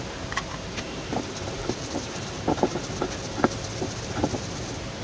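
Stone roller being worked back and forth over mustard seeds on a sheel grinding stone, crushing them into paste: faint, irregular crunching and scraping clicks, a few each second.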